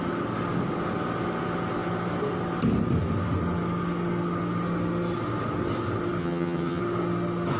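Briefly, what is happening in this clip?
Hydraulic iron-chip briquetting press running: a steady hum from its hydraulic power unit.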